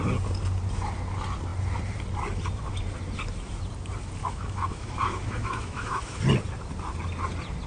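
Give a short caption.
Two Greater Swiss Mountain Dogs play-wrestling, making many short vocal sounds scattered throughout.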